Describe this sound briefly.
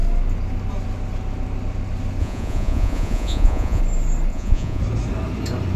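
Karosa B961E articulated city bus heard from inside the cabin while under way: the diesel engine runs heavily under load with road rumble and a thin whine that glides in pitch.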